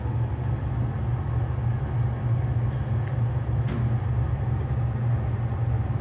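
A steady low mechanical hum, with a few faint, short, high chirps and a couple of light clicks.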